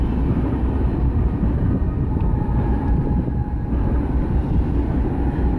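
Freight train running on the rails: a steady low rumble of diesel locomotive and rolling cars, with no horn sounding.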